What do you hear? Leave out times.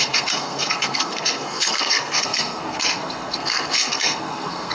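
Domestic cat eating dry kibble from a metal bowl.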